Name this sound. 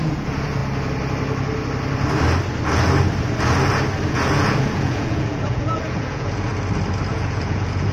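bus engine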